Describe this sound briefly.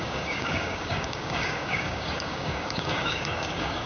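Distant PKP Ol49 steam locomotive pulling away with its train.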